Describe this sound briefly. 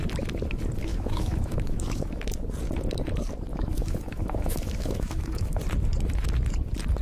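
Continuous rushing water noise, steady in level and thick with small splashes and crackles.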